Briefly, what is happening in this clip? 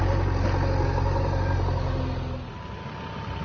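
Diesel tractor and backhoe loader engines running steadily.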